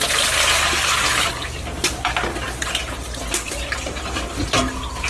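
Water poured from a plastic jug into a stainless steel basin for about a second and a half, then hands sloshing and splashing in the water with a few sharp splashes.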